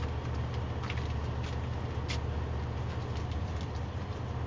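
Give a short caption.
Semi truck's diesel engine idling as a steady low rumble, heard inside the cab.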